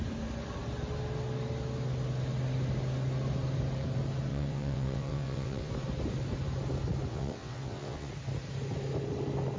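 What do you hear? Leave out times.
Motorboat engine running steadily under way, with wind buffeting the microphone and water rushing past the hull. The engine's low hum is strongest in the first part.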